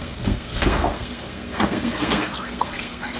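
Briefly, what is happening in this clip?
Wooden spatula scraping and stirring a butter-and-flour roux in a saucepan on a hot burner, in irregular strokes over a light sizzle as the roux cooks.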